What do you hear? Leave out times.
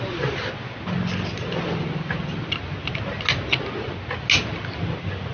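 Scattered small clicks and short scrapes: a blade scraping the coating off the terminals of a small 4 V sealed lead-acid battery, with the battery handled between strokes.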